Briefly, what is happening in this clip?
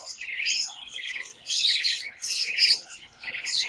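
Young budgerigars chirping rapidly and almost without pause: the begging calls of hungry chicks waiting to be hand-fed. A spoon stirring feeding formula in a small cup makes faint sounds underneath.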